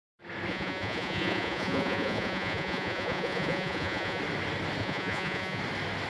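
Steady rumbling background noise with faint murmuring voices, starting about half a second in.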